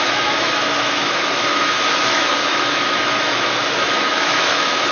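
Automated fish cake production machinery running steadily, a constant mechanical hum and rush with a high steady whine.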